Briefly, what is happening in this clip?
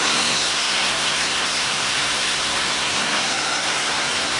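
Jet engine running at steady power, its exhaust blast making a loud, even rushing noise.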